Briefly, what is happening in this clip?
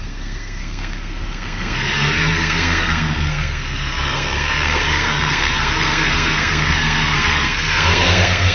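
Joyance JT30L-606 electric crop-spraying drone's rotors humming.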